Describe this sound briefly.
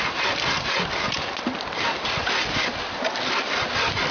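Hand bow saw cutting through a dry driftwood log, the blade rasping in steady back-and-forth strokes.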